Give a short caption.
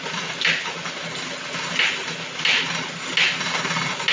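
Kitchen knife chopping on a plastic cutting board.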